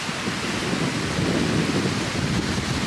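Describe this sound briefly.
Strong wind buffeting the microphone in uneven gusts, over the steady wash of choppy lake waves breaking on a stony shore.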